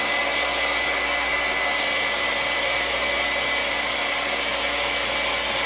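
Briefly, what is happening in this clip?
Handheld hair dryer running steadily, a continuous rush of air with a faint high whine over it.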